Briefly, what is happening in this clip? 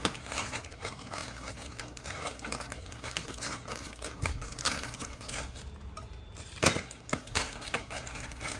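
Plastic wrapping and foam packaging crinkling and rustling while a TV and its mounting parts are unpacked, with irregular clicks and knocks as pieces are handled.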